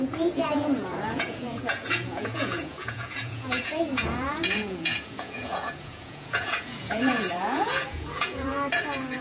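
Leftover chicken curry sizzling in a non-stick kadai as a steel spoon stirs it into the fried onion-tomato masala, the spoon clicking and scraping against the pan many times. A wavering pitched sound runs in the background.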